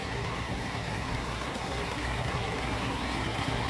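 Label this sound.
truck engine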